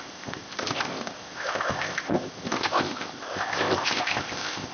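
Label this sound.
paddle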